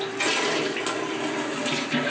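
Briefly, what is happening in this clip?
Toilet flushing.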